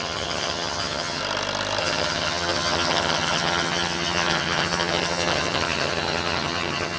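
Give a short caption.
Powertrac 434 DS tractor's three-cylinder diesel engine working hard under load as it pulls a heavily loaded double-axle sand trailer up out of a soft sand pit.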